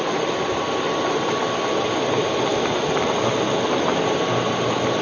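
Pot of pork rib broth with bok choy boiling, a steady bubbling hiss.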